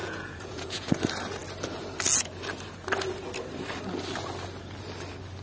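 Leafy branches of thorny scrub rustling and scraping as they are pushed aside by hand, in short irregular bursts, the loudest about two seconds in.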